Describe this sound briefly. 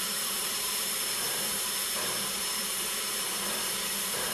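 Steam locomotive (1917 Baldwin 2-8-2 Mikado) standing with steam up, giving a steady mechanical hum with a thin high whine.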